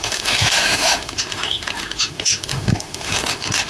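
A cardboard product box handled and shifted about by hand, giving an irregular string of short crinkles, taps and rustles.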